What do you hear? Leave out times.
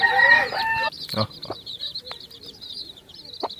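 Baby chicks peeping constantly in rapid, high cheeps while their mother hen clucks over them.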